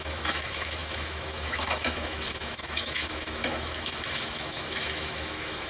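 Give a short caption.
Eggs and sliced meat sizzling in a nonstick multi-section frying pan, over a steady low hum.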